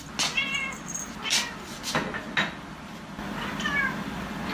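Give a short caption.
Munchkin cat meowing repeatedly, about five short meows that rise and fall in pitch, asking for a treat.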